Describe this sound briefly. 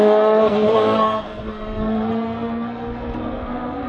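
Racing car engine held at high revs as it drives past on a hillclimb course, a steady high engine note.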